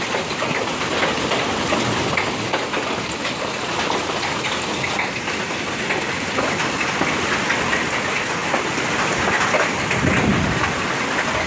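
Heavy hailstorm: hailstones and rain pelting the ground and walls in a dense, steady patter of many small sharp ticks.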